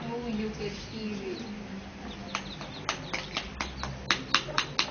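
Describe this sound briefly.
Young children's voices in high, gliding babble.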